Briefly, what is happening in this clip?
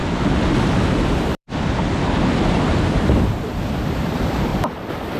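Whitewater rapids rushing loudly around a kayak, with wind buffeting the camera microphone.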